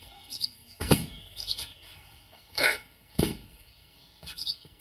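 Wrestlers' bodies slamming onto a tarp laid over bare ground: a few heavy thuds, the loudest about a second in and another about three and a half seconds in.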